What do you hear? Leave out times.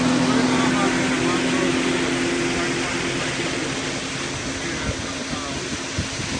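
A small open boat's motor running at a steady speed, with wind and water rushing past.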